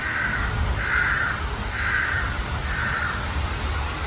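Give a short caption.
A crow cawing in runs of short, evenly spaced caws.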